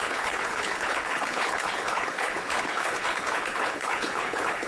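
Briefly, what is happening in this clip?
A roomful of people applauding.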